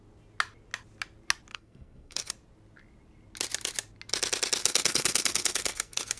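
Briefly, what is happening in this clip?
Canon camera shutter firing: a few single shutter clicks.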